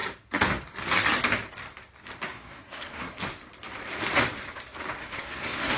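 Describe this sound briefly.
Clear plastic wrapping being pulled off a packaged appliance, rustling and crinkling in a few rough bursts.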